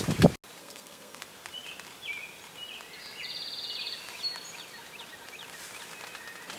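A loud low pulsing sound cuts off abruptly under half a second in, leaving quiet open-field ambience. Small songbirds give short high chirps and one brief high trill through the middle.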